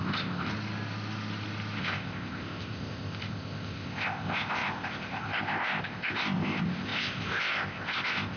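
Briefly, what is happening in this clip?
Hitachi EX200 hydraulic excavator's diesel engine running steadily as its bucket tears into a wood-frame house wall, with repeated bursts of wood cracking and splintering.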